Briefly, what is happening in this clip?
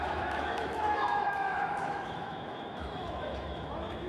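Players shouting and calling out with no clear words, echoing in a large indoor sports hall.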